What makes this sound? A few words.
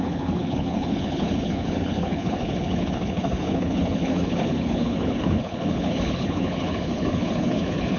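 combine harvester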